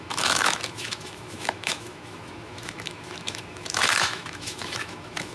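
Oracle cards being handled and drawn from the deck by hand: two short bursts of card rustling, one about half a second in and a louder one about four seconds in, with a few light clicks between.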